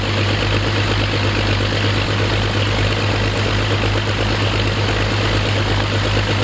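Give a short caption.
De Havilland Dragon Rapide's two six-cylinder inverted inline piston engines running steadily at idle, propellers turning.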